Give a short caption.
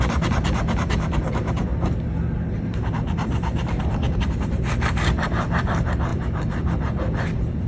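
A coin scratching the silver coating off a scratch-off lottery ticket in quick back-and-forth strokes.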